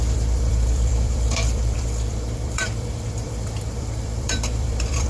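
Metal slotted spoon clinking against a stainless steel pot as pretzels are turned in boiling baking-soda water: four sharp clinks, the loudest a little over two and a half seconds in, over a steady low hum.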